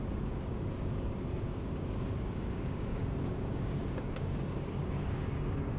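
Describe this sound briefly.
Steady engine hum and road noise inside a moving vehicle's cabin.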